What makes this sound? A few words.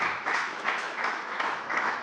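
applause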